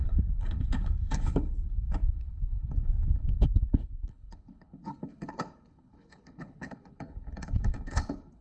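A metal load-spreading leg and its bolt being slid onto a bracket and fitted by hand: a run of metallic clicks, taps and scrapes, busier in the first half and again near the end. A low rumble underneath stops about four seconds in.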